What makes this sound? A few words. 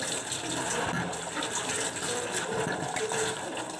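sweet potatoes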